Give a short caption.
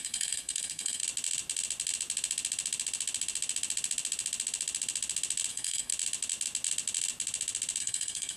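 The Tiny Decisions randomizer wheel spinning on an iPad, its speaker playing a rapid run of sharp, high ticks.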